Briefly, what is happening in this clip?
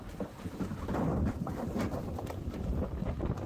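Split birch firewood tumbling from a loader bucket into a pickup truck's bed: a long, uneven clatter of logs knocking on the metal bed and on each other, coming in several louder surges.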